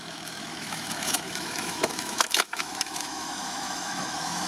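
UAZ off-roader's engine running while dry branches crack and snap under its tyres a few times, the loudest pair of snaps about halfway through. The engine note climbs near the end.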